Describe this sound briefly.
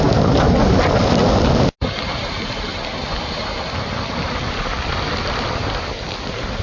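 Storm surf breaking and surging over a rocky shoreline in gusting wind, a loud rushing roar that rises and falls.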